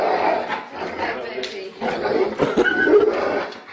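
A large dog making vocal sounds, mixed with people's voices.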